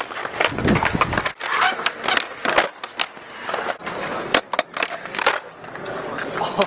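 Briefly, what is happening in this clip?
Skateboard rolling on smooth concrete, with many sharp pops of the tail and slaps of the deck and wheels landing as flatground flip tricks are done one after another.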